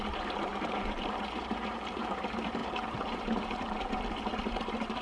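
Water running steadily from a yard hydrant into a plastic bucket as it fills.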